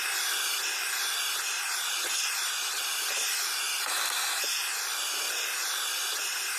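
Handheld propane torch burning with a steady hiss as its flame lightly scorches a wooden axe handle. A single sharp click sounds about halfway through.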